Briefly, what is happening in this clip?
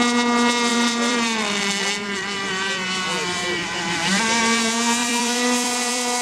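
RC speedboat's motor running at high speed as a steady high whine.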